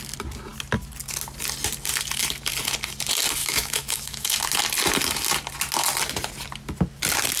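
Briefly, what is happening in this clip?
Foil trading-card pack wrappers crinkling and tearing as a pack is ripped open and the cards pulled out, in irregular bursts.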